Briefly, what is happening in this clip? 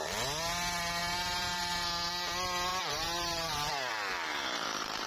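Stihl MS 381 two-stroke chainsaw at high revs cutting through a tree trunk, its pitch sagging and recovering under load.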